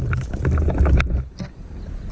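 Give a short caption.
Rumbling wind and handling noise on a gun-mounted camera as the shotgun is swung.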